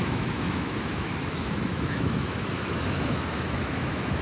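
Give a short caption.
Heavy ocean surf breaking over a rocky shore.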